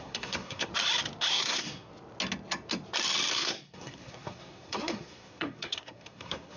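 Makita cordless impact wrench running in two short bursts, driving the strut-to-steering-knuckle bolts home. A click-type torque wrench then gives a string of sharp clicks on the same bolts as they are brought to 155 ft-lbs.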